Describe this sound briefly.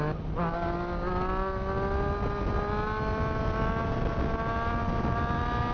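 2016 Yamaha MT-09's three-cylinder engine with a full aftermarket exhaust, accelerating hard: the note climbs again and again, broken by quick upshifts, over steady wind rush.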